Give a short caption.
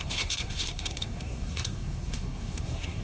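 Scattered light clicks and rustles as a small toy bus is picked up and handled among leaf litter, over a steady low rumble.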